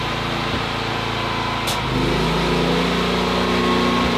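Predator 9500 inverter generator's engine running steadily, then, just after a light click about two seconds in, revving up to a higher, louder speed as it takes the load of an electric heater on full blast.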